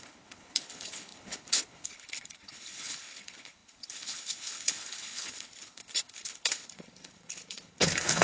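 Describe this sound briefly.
Dry brushwood being handled and set alight: twigs snap and crackle in scattered sharp cracks.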